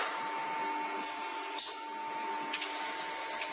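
Steady machine noise of an automated forging line with an electric screw press running, with a steady high whine and a few short knocks.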